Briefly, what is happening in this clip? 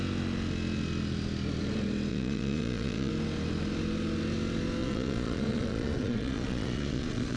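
Ducati Panigale V4's V4 engine heard from onboard, pulling up through the revs and dropping back again and again as it accelerates, upshifts and eases off for bends.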